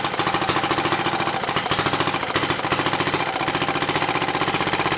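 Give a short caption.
Lister Petter AB1 single-cylinder air-cooled diesel engine running with a steady knocking beat, still cold after a hand-crank start.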